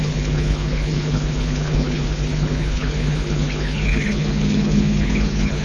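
Steady electrical hum and buzz from a nest webcam's audio feed, with a few faint, short high chirps now and then, the clearest about three and a half seconds in.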